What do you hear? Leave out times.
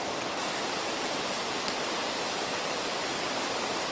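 Steady rush of a flowing stream.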